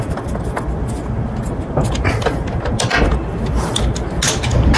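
A handful of faint clicks and light taps as the hinged igniter is closed back down onto a Beckett AFG oil burner, the sharpest a pair of clicks about three seconds in.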